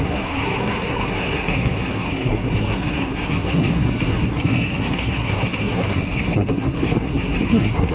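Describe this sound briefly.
Steady running noise of a passenger train coach in motion.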